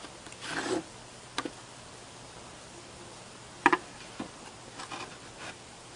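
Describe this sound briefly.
Carpenter's pencil drawn along a combination square's steel blade on rough, weathered wood: a run of quick, faint scratching strokes.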